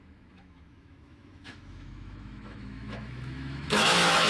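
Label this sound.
power driver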